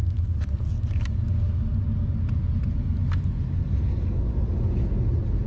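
Steady low rumble, with a few faint clicks over it.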